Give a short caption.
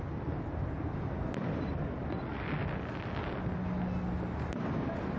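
Aerial fireworks shells bursting in a display: about ten sharp cracks at irregular intervals over a steady background rumble.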